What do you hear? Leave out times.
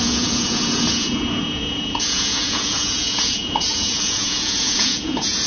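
Automatic spray gun of a CNC paint spraying machine hissing as it sprays a wooden door panel.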